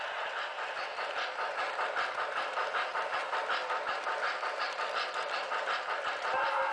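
O-gauge model steam locomotive and tender running on three-rail track, with a fast regular beat of about five a second. A steady pitched tone sets in near the end.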